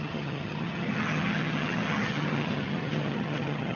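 A road vehicle passing by on the highway, its noise swelling and fading between about one and two and a half seconds in, over a steady low engine hum.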